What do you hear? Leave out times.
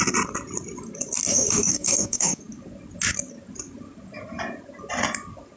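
African grey parrot's beak picking through and cracking sunflower seeds in a plastic feeder cup.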